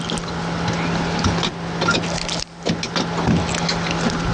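A steady low motor hum with sharp clicks and knocks scattered over it, the handling of a fish and tackle on an aluminium boat. The hum stops near the end.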